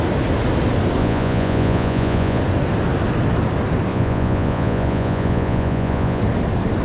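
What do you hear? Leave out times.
Rapids of a swollen, flood-high muddy river rushing past, a loud, steady wash of water.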